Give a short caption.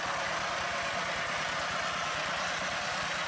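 Two-wheel hand tractor's single-cylinder diesel engine running steadily under load while it works a flooded rice paddy, with a fast, even chugging.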